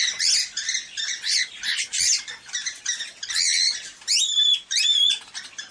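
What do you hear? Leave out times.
Cockatiels chattering and squawking in a dense, continuous stream of calls.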